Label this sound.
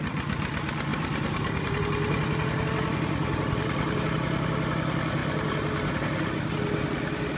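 walking tractor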